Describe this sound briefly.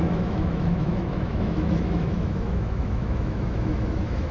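Hankyu 7000 series electric train running, heard from inside the lead car: a steady rumble of wheels on rail with occasional clicks as the wheels pass over rail joints.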